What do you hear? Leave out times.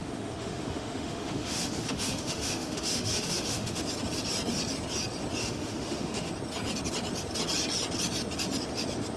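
Scratchy rubbing over a steady low rumble.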